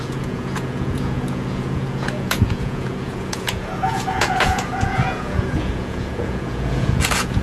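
Nikon D3100 DSLR shutter and mirror firing with a sharp click-clack about seven seconds in: the shutter now works after the repair of the 'Press shutter release button again' error. Lighter clicks of button presses and handling come earlier, and a faint drawn-out call sounds in the background around the middle.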